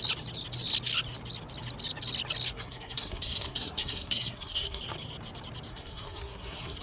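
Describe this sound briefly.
Red-breasted nuthatch nestlings in a birdhouse giving rapid, high begging chirps as an adult feeds them.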